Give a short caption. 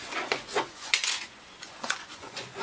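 Small precision screwdriver backing screws out of a plastic laptop's underside: an irregular run of quick, light clicks and ticks.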